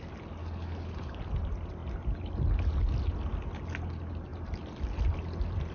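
Water lapping and trickling against a boat's hull, over a low steady rumble.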